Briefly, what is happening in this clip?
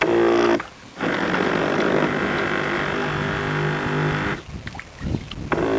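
Radio-controlled model boat's motor running close up, heard from a camera mounted on the boat, with water noise.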